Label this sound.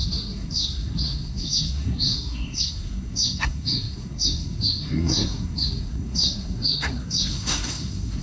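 chirping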